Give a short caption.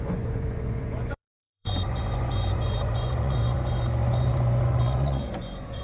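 Diesel tractor engine running steadily.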